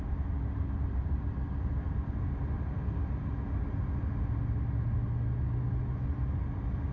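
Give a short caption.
Turboprop engines and propellers of a Bombardier Dash 8 Q400 heard inside the cabin while taxiing onto the runway: a loud, steady drone with low propeller tones.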